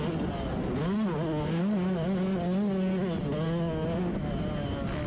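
Motocross dirt bike engine revving hard, its pitch rising and falling every half second or so as the throttle opens and shuts over a rough, rutted track. It is very loud and close, picked up by the on-board camera.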